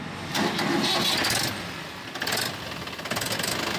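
Mahindra 585 DI tractor's four-cylinder, 2979 cc diesel engine idling, with a few louder noisy stretches over the running engine.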